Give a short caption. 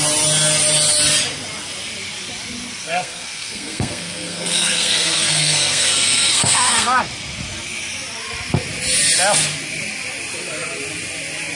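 Outdoor volleyball rally.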